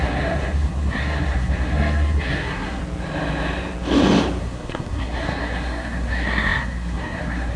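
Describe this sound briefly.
A girl's repeated sobbing breaths, acted weeping.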